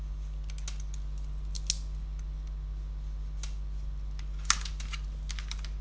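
Scattered clicks and taps of a computer keyboard and mouse while a document is edited, the loudest about one and a half and four and a half seconds in, over a steady low electrical hum.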